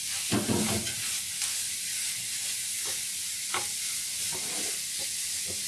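Ground beef sizzling as it browns in a skillet. A spatula scrapes and knocks against the pan now and then as the meat is broken up.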